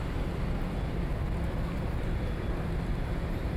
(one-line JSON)
{"title": "Taoyuan Station - Environmental Noise", "date": "2013-08-12 13:25:00", "description": "Square in front of the station, The air-conditioned department stores noise, Traffic Noise, Sony PCM D50 + Soundman OKM II", "latitude": "24.99", "longitude": "121.31", "altitude": "101", "timezone": "Asia/Taipei"}